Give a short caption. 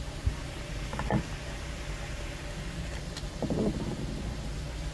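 A few clinks and knocks of pots and lids being handled on an electric stove.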